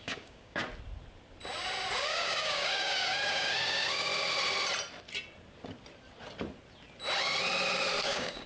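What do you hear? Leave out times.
Small electric drill driving a 2¼-inch hole saw through a steel plate, cut dry without cutting oil.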